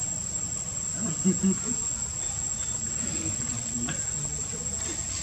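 An insect's steady high-pitched trill. About one and a half seconds in there are two short, low, voice-like calls.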